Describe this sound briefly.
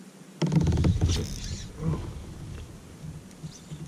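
Wind rumbling on the microphone mixed with fishing handling noise from the kayak.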